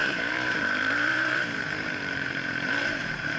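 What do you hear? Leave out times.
Trail motorcycle engine revving up and down as the bike rides a dirt track, the pitch rising and falling with the throttle, over a steady high whine.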